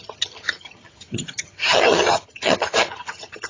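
Close-miked eating sounds of wide Chinese noodles in a wet chili sauce: small wet clicks and mouth smacks, then a louder wet chewing or slurping sound lasting about half a second around the middle, followed by a couple of shorter ones.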